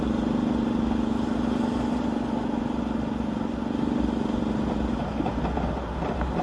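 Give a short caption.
Honda CB500X's parallel-twin engine heard from the rider's seat while riding, with wind rumble on the microphone.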